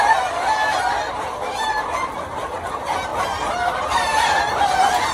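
A large flock of chickens, mostly roosters, clucking and calling over one another without a break.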